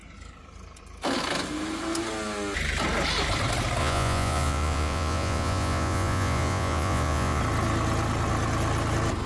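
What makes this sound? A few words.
diesel engine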